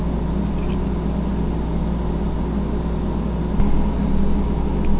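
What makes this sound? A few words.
metal lid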